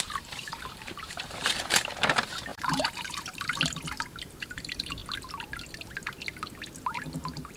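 Rice being rinsed by hand in water in a clay pot, then the cloudy rinse water poured off, trickling and dripping through bamboo slats into the water below. The swishing is louder in the first couple of seconds; after that come many small drips.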